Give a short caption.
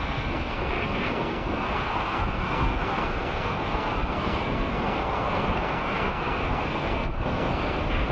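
Rushing whitewater of a big river at high flow, a steady loud rush, with wind buffeting the microphone.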